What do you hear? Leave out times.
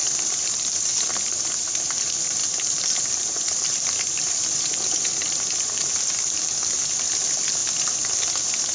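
Chicken karaage deep-frying in hot oil: a steady, high sizzle with many fine crackles.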